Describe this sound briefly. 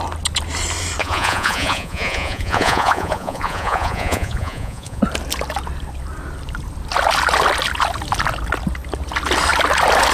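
Water splashing and sloshing in repeated irregular bursts, as someone moves through shallow floodwater.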